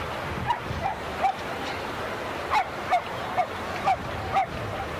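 A dog barking in short, sharp barks, about eight of them in quick groups of roughly two a second, starting about a second in, over a steady background hiss.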